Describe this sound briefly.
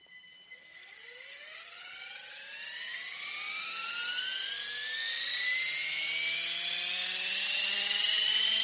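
Fusion 50 radio-controlled model helicopter spooling up from rest.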